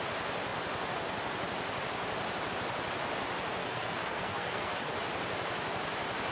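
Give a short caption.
Steady rush of a rocky mountain river running over rapids.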